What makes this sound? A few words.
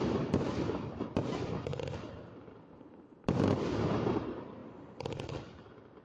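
firework cake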